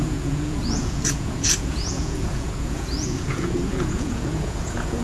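An animal's short rising chirp, repeated about once a second over a steady high insect-like whine, with two sharp clicks a little before halfway.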